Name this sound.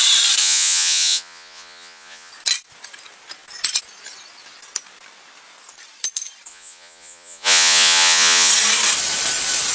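power tools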